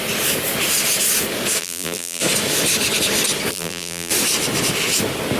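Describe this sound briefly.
Two felt-tip markers, one black and one red, drawn at the same time across flip-chart paper by both hands. The tips scratch in quick, irregular strokes.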